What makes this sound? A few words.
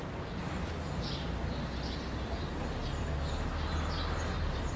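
birds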